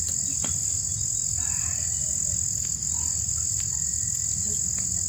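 Outdoor chorus of frogs and insects: a constant high-pitched drone, with a few faint croaks and calls.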